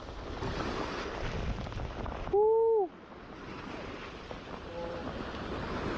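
Wind buffeting the microphone and river waves washing onto a rocky bank in the rain. About two and a half seconds in, a loud half-second tone sounds, rising then falling slightly in pitch.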